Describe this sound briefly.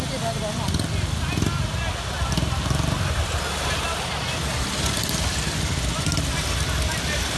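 Many motorcycles riding together in a procession, their engines running in a steady low rumble, with a few brief horn toots.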